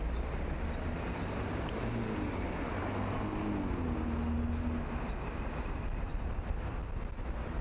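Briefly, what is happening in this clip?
City street traffic at an intersection: a steady low rumble of passing cars.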